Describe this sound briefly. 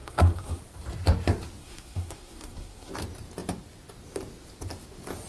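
Rubber door seal of a front-loading washing machine being pressed and worked by hand onto the front panel's lip: irregular soft knocks, rubs and small clicks of rubber and fingers against the metal cabinet.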